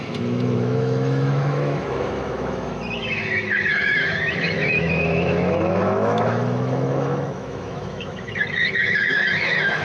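A 2002 Subaru Impreza WRX STI's turbocharged flat-four engine revving up and down under hard driving, with the tyres squealing through the corners: a long squeal about three seconds in, another about eight and a half seconds in, and a short one near the end.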